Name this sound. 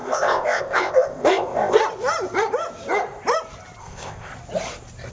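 dog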